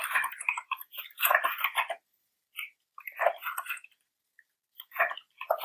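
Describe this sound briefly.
Computer keyboard typing: three short runs of rapid keystrokes with pauses in between.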